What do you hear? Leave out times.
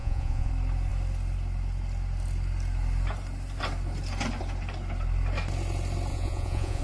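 Diesel engine of a JCB 3DX backhoe loader running steadily as it digs soil and loads it into a tractor trolley, with scattered clanks and rattles from the bucket and arm.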